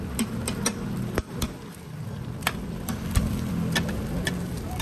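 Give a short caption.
Street-food stall cooking sounds: irregular sharp clinks and taps of utensils over a steady frying sizzle.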